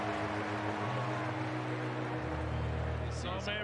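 Ballpark background of a TV baseball broadcast between plays: a steady crowd hiss over a low, even hum, with a brief voice a little before the end.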